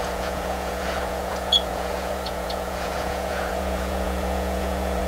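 Steady low electrical hum from the powered bench equipment, with a faint click about one and a half seconds in as the oscilloscope test probes are handled.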